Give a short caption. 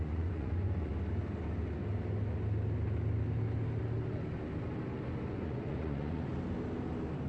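Ikarus 280 articulated bus's diesel engine running under way.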